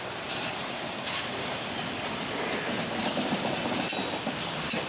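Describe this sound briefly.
Autorack freight cars rolling past on steel wheels: a steady rumble and rattle of wheels on the rail.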